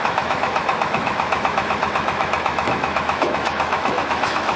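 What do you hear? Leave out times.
Concrete mixer running with its drum turning: a steady machine sound with a fast, even pulse.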